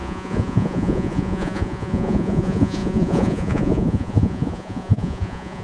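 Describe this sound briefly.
Wind buffeting the camera microphone.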